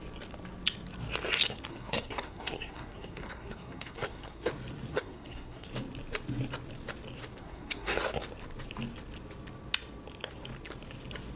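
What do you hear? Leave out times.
A person eating close to the microphone: chewing and crunching food, with a handful of louder, sharp crunches or clicks spread through.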